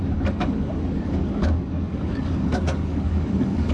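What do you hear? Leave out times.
Miniature railway train running along its track.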